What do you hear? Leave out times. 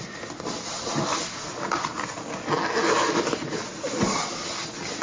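Handling noise of a motorcycle seat cover being pulled and smoothed down over Dacron padding: soft rustling and rubbing.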